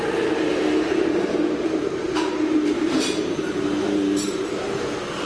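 Metro station concourse ambience: a steady hum and background din, with three sharp clicks about halfway through.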